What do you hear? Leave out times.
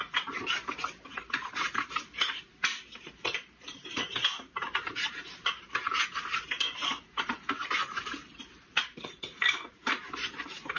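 Small wooden pieces being hand-worked on a workbench: quick, short rubbing strokes mixed with light clacks of wood on wood as pieces are picked up and set down, in an uneven, busy rhythm.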